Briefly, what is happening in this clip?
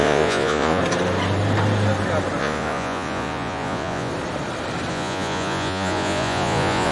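Busy street ambience: steady road traffic with people talking nearby.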